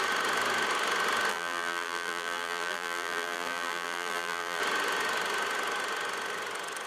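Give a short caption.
A machine running steadily, with a constant high whine over a noisy mechanical clatter.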